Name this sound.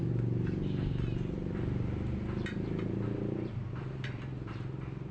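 cutlery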